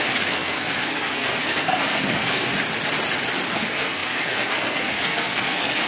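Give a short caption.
Heavy downpour, a steady even hiss of rain falling on standing floodwater and foliage.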